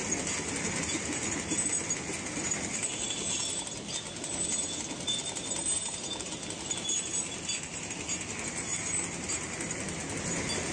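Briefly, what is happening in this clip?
Automatic tableware feeding and wrapping machine running, a steady, fast mechanical clatter.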